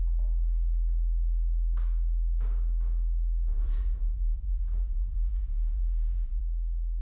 fröndenberg, niederheide, garage of family harms
inside the garage of family harms, a temporary sound and light installation by islandic artist finnbogi petursson during the biennale for international light art 2010
soundmap nrw - social ambiences and topographic field recordings